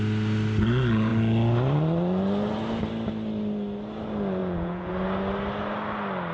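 Volkswagen Golf 6 R Cabriolet's turbocharged four-cylinder engine and exhaust running. There is a short blip about half a second in, then the note climbs around one and a half seconds in, holds, and settles lower twice as the revs come down.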